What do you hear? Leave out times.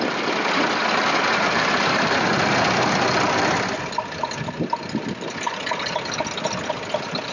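Old tractor engines running as a column of vintage tractors drives slowly past.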